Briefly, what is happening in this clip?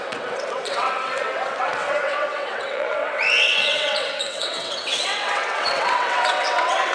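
Basketball dribbled and bouncing on a hardwood gym floor, in short knocks, over constant crowd chatter that echoes around a large gym.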